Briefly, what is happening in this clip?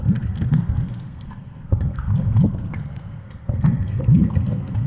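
Underwater noise picked up by a GoPro in its housing on a fishing rig at depth.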